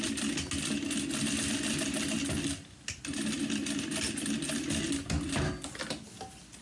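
Sewing machine stitching across the folded end of a fabric strap to secure it: two runs of steady stitching with a short pause between them, and a sharp knock near the end of the second run before the machine stops.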